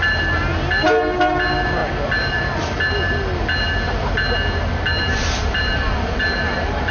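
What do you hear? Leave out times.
Canadian Pacific Holiday Train's diesel locomotive passing, with a steady low engine rumble and a bell ringing in a fast, even beat.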